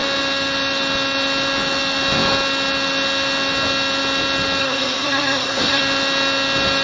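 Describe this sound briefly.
Electric motor and propeller of a Hubsan Spyhawk RC plane whining steadily in flight, heard from the camera mounted on the airframe.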